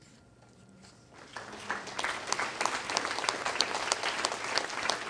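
Audience applauding at the end of a poem, starting about a second in after a brief hush and building to a steady, dense clapping.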